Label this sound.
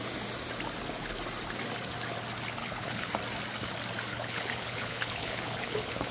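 fountain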